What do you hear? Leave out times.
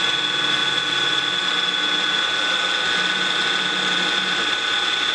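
Milling machine spindle running with an end mill cutting UHMW plastic: a steady high whine made of several constant tones over a noisy cutting sound, with lower hums that come and go.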